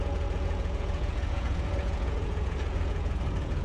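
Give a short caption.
The four-cylinder diesel engine of a UTB U445 DT tractor running steadily, heard loud from inside its cab.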